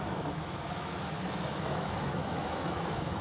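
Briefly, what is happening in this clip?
Snowplow truck approaching and passing close, its engine rumbling under the steady rush of the plow blade pushing and throwing snow along the road.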